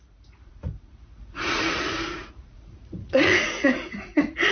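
A woman laughing behind her hand: a long breathy exhale, then two short voiced bursts of laughter near the end.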